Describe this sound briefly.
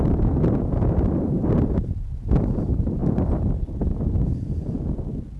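Wind buffeting the camera microphone.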